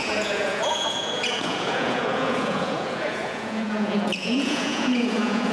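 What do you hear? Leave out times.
Echoing sports-hall din during badminton: a mix of voices from around the hall, scattered sharp racket hits on the shuttlecock, and short high squeaks of shoes on the court floor.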